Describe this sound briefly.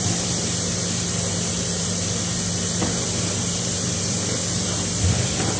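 Steady hiss of air with a low steady hum beneath, from a robotic-arm large-format 3D printer's extruder head running; the hiss eases slightly about half way.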